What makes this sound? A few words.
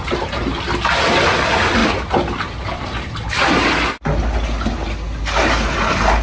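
pouring water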